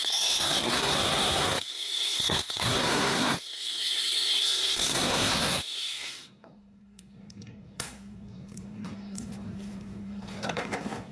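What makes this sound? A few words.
power tools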